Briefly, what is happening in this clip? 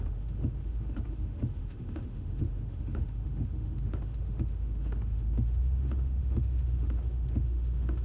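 Inside a car driving on wet road in heavy rain: a steady low rumble of road and engine noise, with raindrops ticking irregularly on the windshield and roof.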